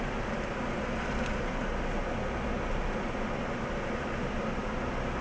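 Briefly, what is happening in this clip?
A car's engine idling steadily, a constant low hum with no change in pace.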